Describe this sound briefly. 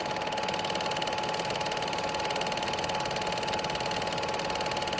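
Film projector running: a steady whir with fast, even clicking and a constant hum tone, fairly quiet.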